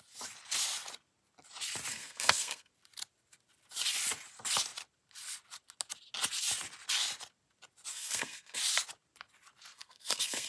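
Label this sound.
paper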